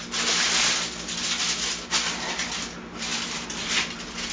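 Aluminium foil crinkling and rustling as hands press and crimp it down around the rim of a metal baking pan, in uneven crackly swells over a low steady hum.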